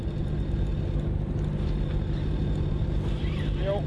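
A fishing cutter's engine running steadily, a constant low drone.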